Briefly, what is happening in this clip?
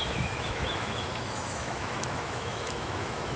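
Outdoor ambience by a flooded wetland with carp spawning in the shallows.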